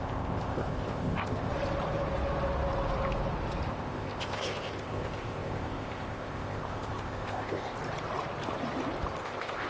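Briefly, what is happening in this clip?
Shallow creek running over rocks: a steady rush of water.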